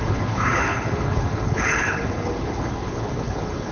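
A bird gives two short calls about a second apart, over a low steady background rumble.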